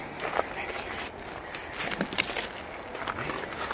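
Scattered crunches and small clicks of ice-crusted snow being broken off a car and handled.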